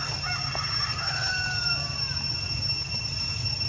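A rooster crowing once, a call of about two seconds that ends in a long held note falling slightly at the close, over a steady high drone of insects.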